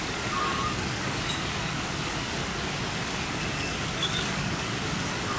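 Steady hum of dense slow road traffic: many small motorcycle engines and a truck engine running as they creep past. A few short high chirps sound about half a second in and again near the end.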